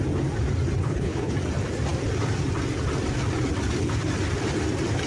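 Wind buffeting an outdoor microphone: a steady, uneven low rumble.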